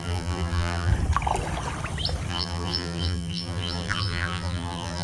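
A bird calling faintly in a quick run of short, high, downward-slurred notes, about four a second, for roughly two seconds in the middle.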